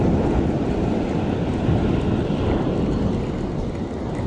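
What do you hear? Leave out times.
Wind buffeting the microphone over surf breaking on the beach, a steady low rumble of noise.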